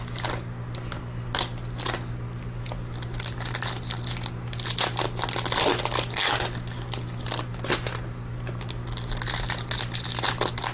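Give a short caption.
Foil trading card pack wrappers crinkling and tearing as they are opened by hand.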